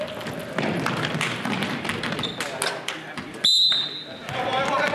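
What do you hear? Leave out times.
Basketball bouncing on a hardwood gym floor during play, with repeated knocks from dribbles and footfalls and voices calling out across the gym.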